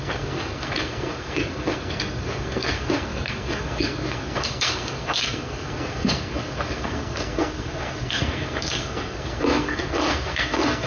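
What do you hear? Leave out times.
Chewing and biting of crispy corn-cheese fried chicken, with irregular crunches in clusters and short pauses between mouthfuls.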